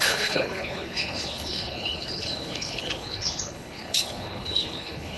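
Small birds chirping in the background, with a few sharp clicks from the hand work of stripping a power cable, the sharpest about four seconds in.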